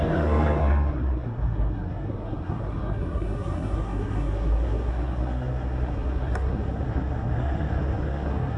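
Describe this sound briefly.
Honda scooter riding at road speed: steady wind and road noise on the handlebar-mounted microphone over the engine.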